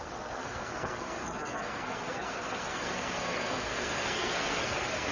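A Kia Soul pulling in slowly: a steady hiss of tyres and engine that grows gradually louder as the car comes closer.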